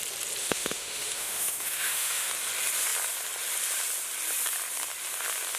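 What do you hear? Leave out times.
Onions, green chillies, tomatoes and fresh curry leaves sizzling in hot oil in a large iron wok, stirred with a metal ladle, with a sharp tap now and then.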